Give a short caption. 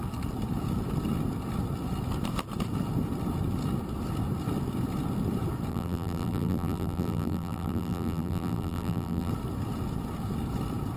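Steady rumble of a bicycle riding over wet pavement, heard through a GoPro Hero 2 mounted on the handlebars, with a few sharp knocks as it rolls over bumps.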